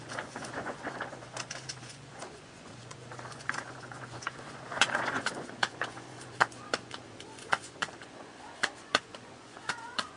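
Bread dough being patted and worked by gloved hands: soft pats and rustling, with scattered small sharp clicks and taps.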